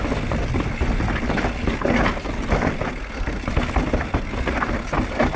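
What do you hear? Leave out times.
Downhill mountain bike rolling fast over a rocky, rooty dirt trail: a steady rush of tyre and wind noise with frequent knocks and rattles from the bike.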